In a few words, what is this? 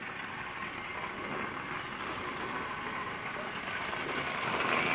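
truck engine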